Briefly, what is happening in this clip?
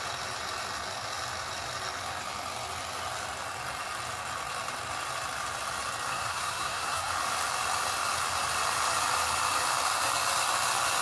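The electric drive motor and propeller running gear of a radio-control model destroyer running steadily, almost like a small gas-powered engine and not exactly quiet.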